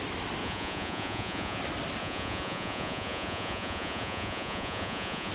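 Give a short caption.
Waterfall pouring down a stepped rock face into a pool: a loud, steady rush of falling water.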